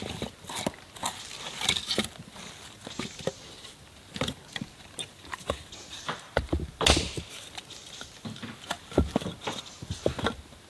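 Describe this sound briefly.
Split kindling sticks knocking and scraping as they are stacked by hand in a stone fire pit, with light rustling and crinkling of paper.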